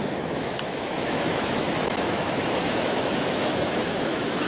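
Sea surf washing onto a sandy beach, a steady rushing noise, with one brief sharp click a little under a second in.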